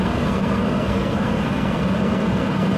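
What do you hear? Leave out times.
Diesel engine of a garbage truck idling steadily while bags and boxes are thrown by hand into its front-mounted Curotto-Can.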